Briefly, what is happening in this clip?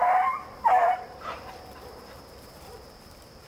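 Beagles baying as they run a rabbit.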